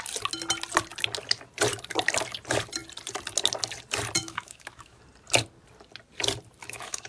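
Clear slime squeezed and pressed by hand: wet squelching with many irregular sharp pops and crackles, stopping abruptly near the end.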